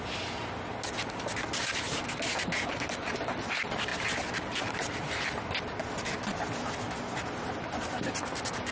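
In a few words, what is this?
scraping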